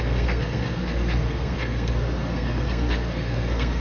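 Scratch-off lottery ticket being scratched by hand: repeated short rasping strokes as the latex coating is rubbed off the play area.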